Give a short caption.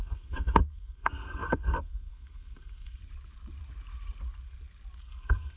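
Kayak paddles stroking through calm water.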